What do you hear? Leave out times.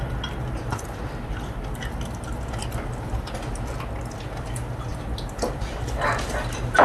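Jindo dog licking a ceramic plate clean, with small wet tongue clicks and the plate scraping and knocking on the wooden floor a few times as it is nosed about.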